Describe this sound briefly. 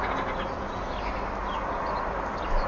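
Steady rushing of white-water river rapids, swelling and easing slowly.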